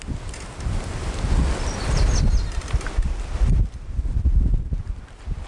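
Wind buffeting the microphone of a handheld camera, an irregular low rumble with bumps and rustling as the camera is moved about.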